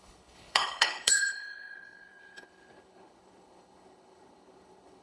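Two sharp clacks, then a ding from a desk service bell that rings out clearly and fades over about a second and a half.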